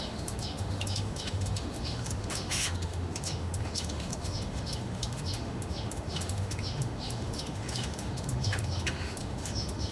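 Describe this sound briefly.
Small birds chirping continuously in quick short calls, with a few louder sharp clinks and slurps of people eating with spoons from a metal pot.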